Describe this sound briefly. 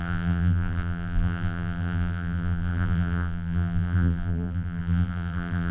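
Strong wind buffeting the microphone of a kite-bar-mounted camera while kiteboarding at speed, a loud rumble with water rushing under the board.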